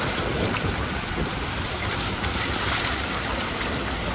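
Wind buffeting the microphone aboard a yacht under way, with a steady rush of water and a low rumble.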